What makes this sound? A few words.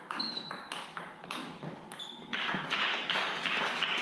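table tennis ball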